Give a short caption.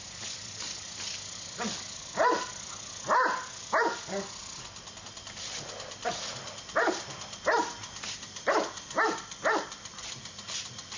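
A Doberman barking at a lawn sprinkler's spray.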